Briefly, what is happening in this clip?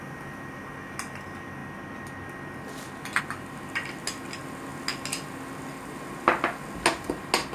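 A steel spatula clinking and scraping against a stainless steel pot as tomato paste is stirred into cooking onion paste.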